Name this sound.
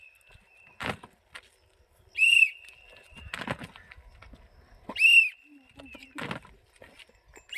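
whistle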